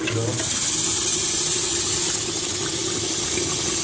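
Chicken and biryani masala frying in an open aluminium pressure cooker on a gas stove: a steady sizzling hiss.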